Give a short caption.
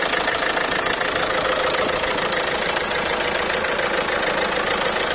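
Citroën 1.6 HDi four-cylinder turbodiesel idling with a steady diesel clatter, just after being started. It is a test run following replacement of the rocker cover and oil separator.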